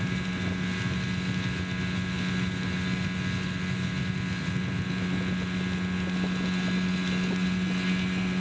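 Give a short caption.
Outboard motor of a small boat running at a constant speed, its drone holding one steady pitch throughout, with wind buffeting the microphone.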